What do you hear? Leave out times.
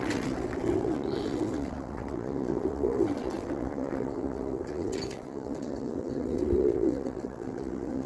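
Domestic pigeons cooing steadily, a continuous low warbling.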